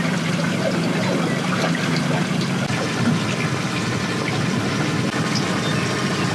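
Aluminium fishing boat under way on the lake: water washing and splashing against the hull over a steady motor hum, with small ticks and knocks.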